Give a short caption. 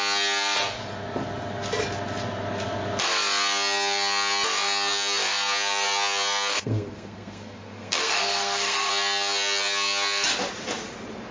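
Handheld electric spray gun misting egg wash onto unbaked viennoiserie before baking.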